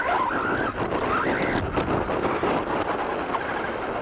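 Radio-controlled monster truck driving over gravel, heard from a camera on its own chassis: the drivetrain whines in short rising and falling glides as the throttle changes, over a steady crunching rush from the tyres on loose stones.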